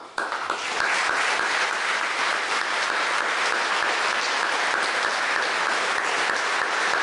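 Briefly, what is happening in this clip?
Audience applause.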